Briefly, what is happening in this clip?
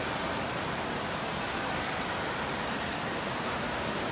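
Steady rushing-water noise of an indoor water park: water running down the slides, filling the big hall in an even, unbroken roar.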